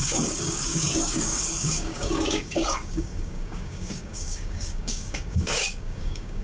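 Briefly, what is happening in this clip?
Kitchen tap running into the sink while dishes are rinsed.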